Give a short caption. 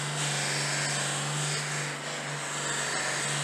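Bench buffing machine running, its buffing wheels spinning while a briar pipe and a bar of wax are pressed against them to wax the finish.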